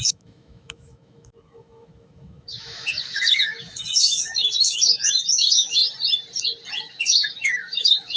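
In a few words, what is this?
birds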